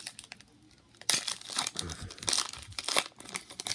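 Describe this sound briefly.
Foil wrapper of an Optic basketball card pack being torn open and crinkled by hand.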